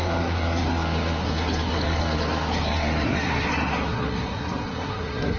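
Diesel engine of an eight-wheel tipper truck running steadily with a deep hum while the tipper body is hydraulically raised. A bird chirps quickly several times about one and a half seconds in.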